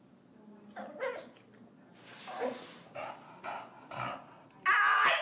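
English bulldog vocalizing in a string of short sounds, the loudest a burst near the end, the kind of back-and-forth 'talking' a dog does in answer to its owner.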